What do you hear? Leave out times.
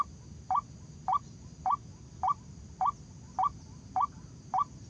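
White-breasted waterhen call.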